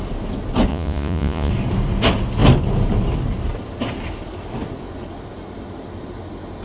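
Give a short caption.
Road and engine noise inside a moving car, heard through a dashcam, with several sharp knocks.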